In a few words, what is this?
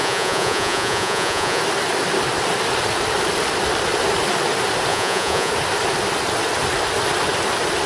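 stream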